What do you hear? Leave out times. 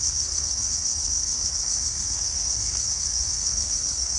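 Dense tropical insect chorus: a loud, steady, high-pitched pulsing drone.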